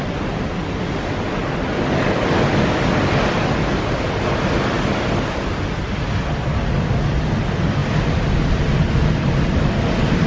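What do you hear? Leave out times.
Ocean surf breaking on rocks and washing up a sand beach, a steady wash of noise that swells and eases as the waves come in.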